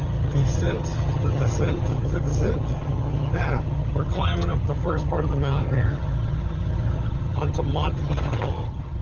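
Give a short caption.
Steady low drone of a semi-truck's engine and tyres, heard inside the cab while cruising at highway speed.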